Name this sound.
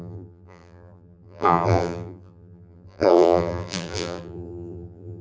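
dog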